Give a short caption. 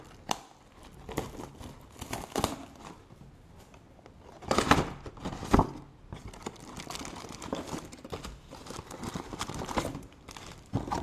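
Foil trading-card pack wrappers being torn open and crumpled: irregular crinkling with several sharp, louder rips.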